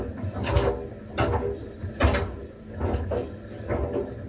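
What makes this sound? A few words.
washing machine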